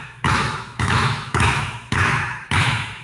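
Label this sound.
basketball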